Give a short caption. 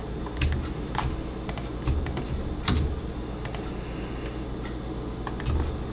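A handful of scattered clicks from a computer mouse and keyboard as nodes are placed and dragged, over a faint steady hum.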